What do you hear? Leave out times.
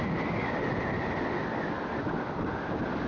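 Wind rushing over the microphone on a moving TVS Apache RTR 180 motorcycle, with a high whine that slowly falls in pitch while the overall sound eases off.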